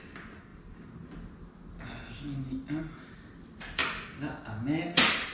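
Small metallic clicks and knocks of coupling parts being fitted at a bicycle's rear wheel, the loudest a sharp click about five seconds in, with a man's low muttering voice in between.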